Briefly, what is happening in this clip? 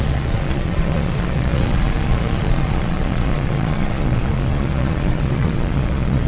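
John Deere 6125R tractor engine running steadily under load while cultivating, heard from inside the cab. Occasional short clicks and rattles sound over the drone.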